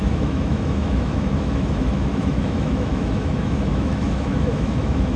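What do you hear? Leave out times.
Truck engine idling, a steady low rumble heard from inside the cab.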